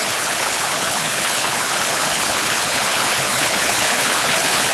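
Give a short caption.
Small waterfall pouring over granite into a rock pool.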